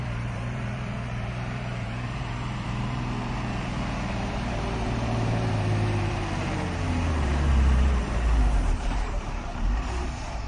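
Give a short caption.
Laden heavy truck's diesel engine working hard.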